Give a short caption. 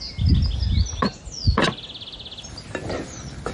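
Birds chirping and trilling.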